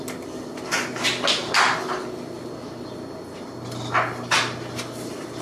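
Scissors snipping through a yellow paper sheet: a run of quick cuts about a second in, the last of them the loudest, and two more cuts about four seconds in.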